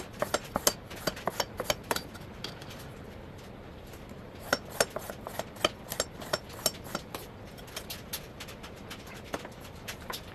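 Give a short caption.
Kitchen knife slicing raw fish fillet into thin strips on a wooden cutting board.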